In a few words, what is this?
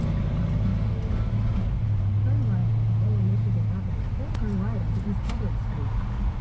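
car engine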